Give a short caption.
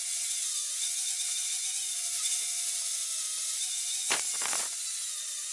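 Angle grinder with a flap disc grinding the steel face of a hammer head, shaping it into a rounding-hammer dome.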